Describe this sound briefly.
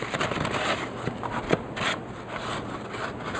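Paper rustling and crinkling as cotton-gloved hands handle a paper envelope, open it and slide a card out.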